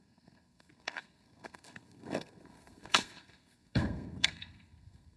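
Hockey stick and street hockey ball on a concrete driveway: a few light clicks and a swelling scrape, then the sharp crack of the stick striking the ball a little after two and a half seconds in. About a second later comes a deep thud with a low boom, the loudest sound, and another knock just after it.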